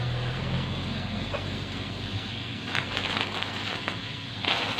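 Plastic snack wrapper crinkling as it is handled, in a few short rustles about three seconds in and a louder bout near the end.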